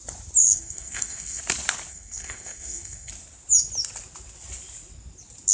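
Three short, very high-pitched bird calls, a few seconds apart, over faint scattered rustles and twig clicks in the undergrowth.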